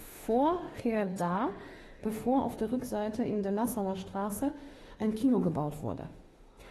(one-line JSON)
{"title": "Atelier ARTO, Hamm, Germany - The most beautiful view...", "date": "2014-09-23 12:11:00", "description": "Anna Huebsch takes us on a guided tour through Atelier ARTO, up the stairs, to hidden places, and brigged up windows of the former print workshop… to “see” the best view on the Lutherkirche from ARTO’s upstairs kitchen…. (a “cubist” reflection in an all-glass house front)…\nAnna Hübsch führt uns durch Atelier ARTO, die Holztreppe herauf, zu verborgenen Nischen, und zugemauerten Fenstern in was war ehemals eine Druckereiwerkstatt… Sie führt uns an ein Fenster zum Hof, von dem man den besten Ausblick “auf die Lutherkirche” bewundern kann…\nTo hear more about ARTO, the activities, the stories and histories continue listening here:", "latitude": "51.68", "longitude": "7.82", "altitude": "65", "timezone": "Europe/Berlin"}